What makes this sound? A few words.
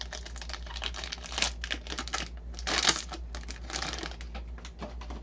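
card wrapper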